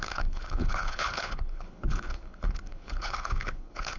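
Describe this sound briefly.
Foil trading-card packs being pulled out of a cardboard hobby box and set down on a table: wrappers crinkling and rustling, with a few soft knocks.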